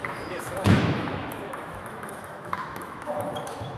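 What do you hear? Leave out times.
Table tennis ball clicking off rackets and the table in quick rallies, with gaps between points.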